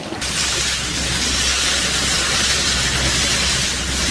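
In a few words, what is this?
boat engine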